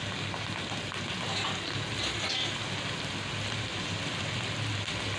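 Onions and green peas sizzling steadily in hot oil in a metal kadai. A few ticks and knocks of a wooden spatula against the pan, the loudest about two seconds in.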